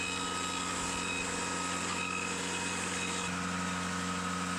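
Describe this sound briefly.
TimberKing 2520 portable band sawmill's engine running steadily while the band blade cuts through a log.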